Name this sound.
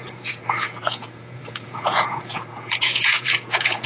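paper wrapper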